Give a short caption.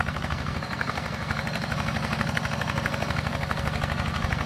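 Single-cylinder diesel engine of a two-wheel walking tractor running under load, a rapid, even chugging, as it drives the mud-caked wheels and a loaded trailer through deep mud.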